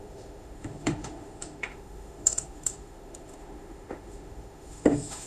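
Scattered light clicks and taps of small metal folding-knife parts being handled: the steel blade, pivot washer and metal liners touching and knocking together, with the sharpest clicks about half a second in and near the end.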